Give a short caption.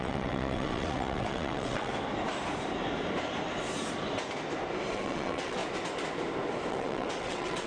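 A Bombardier R179 subway train pulling into an underground station: wheels rumbling and clacking over the rail joints.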